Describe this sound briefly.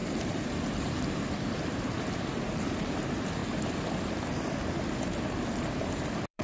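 Steady rushing of a river.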